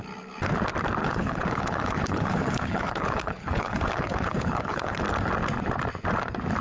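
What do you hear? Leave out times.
Mountain bike ridden fast down a dirt trail, heard from a camera mounted on the bike: the chain and frame rattle and click over the bumps under tyre noise.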